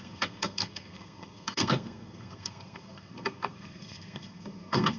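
Ratcheting spanner working a 13 mm nut on the brake master cylinder mounting: irregular small metallic clicks, with a louder cluster about two seconds in and another near the end.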